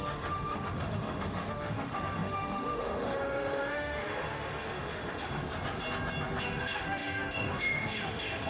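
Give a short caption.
Narrow-gauge steam train running, its passenger cars clicking and rattling over the rail joints.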